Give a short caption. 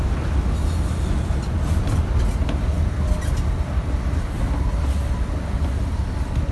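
Mercedes-Benz OH 1526 coach on the move, heard from the driver's cab: a steady diesel engine and road drone.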